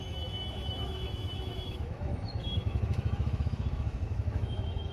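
Busy street traffic, with a motor vehicle's engine running close by in a low rumble that throbs hardest about three seconds in.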